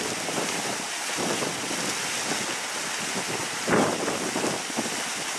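Steady rushing outdoor noise with faint distant voices of people around, and a brief louder sound about three and a half seconds in.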